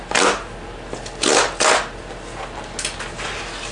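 A cardboard presentation box being handled and opened: three short rustling scrapes, one about half a second in and two in quick succession around a second and a half, then fainter rustling near the end.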